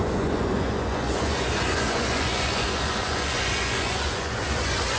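Diesel engine of a crane lorry running steadily with a low pulsing drone and a hiss above it, the hiss growing louder about a second in.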